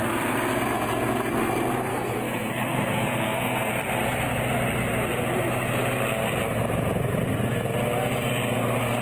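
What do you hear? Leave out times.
Two Westland Lynx helicopters in close formation, their rotors and turbine engines running steady and loud as they fly past overhead.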